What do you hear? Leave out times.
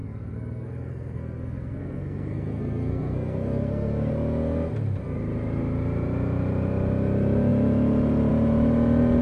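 Honda Deauville NT650V's V-twin engine pulling hard under acceleration.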